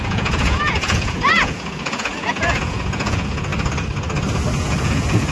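Combine harvester and tractor diesel engines running with a fast, even clatter, with a couple of short high voice calls about half a second in. Near the end a hiss joins as the combine's unloading auger starts pouring threshed wheat into the tractor trolley.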